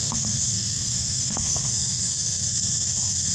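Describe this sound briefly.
Steady high-pitched drone of insects in the trees, with a low rumble underneath.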